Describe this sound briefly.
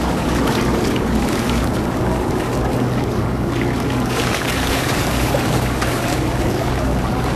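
Distant aerial fireworks.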